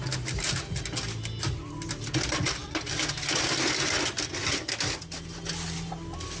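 Clicks and clanks of a steel scissor jack being handled and set in place on a steel diamond-plate lift table, with a louder rough scrape about three seconds in.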